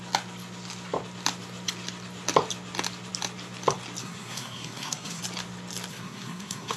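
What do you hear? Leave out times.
Close-up eating sounds of a person chewing fried fish by hand: scattered mouth smacks and small clicks.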